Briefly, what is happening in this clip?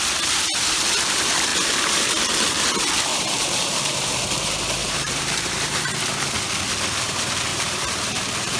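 Water gushing at full flow out of an open 4-inch PVC irrigation pipe outlet, pumped by a 7 HP motor, and splashing onto soil: a steady rushing.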